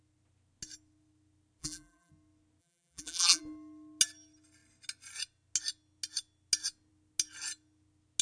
Fork Knife on plate Scuffs and scrapes close to mic
Sounds of scuffing and scraping from a fork and knife on an empty plate recorded close to a mic.